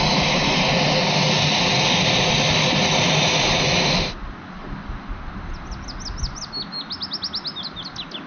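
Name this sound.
camping stove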